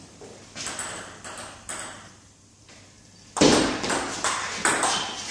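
Table tennis ball: a few light taps in the first two seconds, then from about three and a half seconds in a fast rally of sharp clicks as the ball strikes the bats and the table, three to four hits a second.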